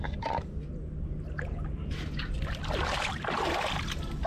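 Bare feet wading and splashing through shallow river water, several splashy steps from about two seconds in, with a short sharp knock about half a second in.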